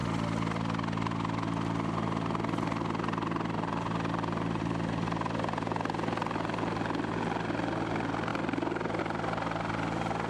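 Search-and-rescue helicopter hovering overhead: a loud, steady rotor and turbine din over a constant low hum, with no change in pitch.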